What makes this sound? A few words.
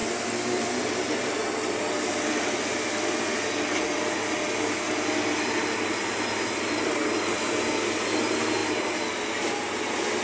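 heavy machinery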